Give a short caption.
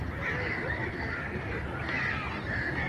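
Birds calling.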